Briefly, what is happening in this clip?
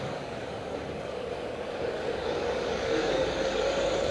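City street traffic: cars and trucks driving past.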